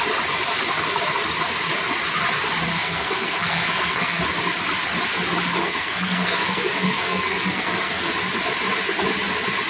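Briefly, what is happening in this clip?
Spring water pouring steadily from a bamboo spout into a plastic bottle being filled, splashing onto the wet rock below.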